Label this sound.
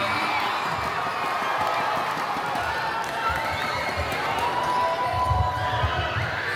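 crowd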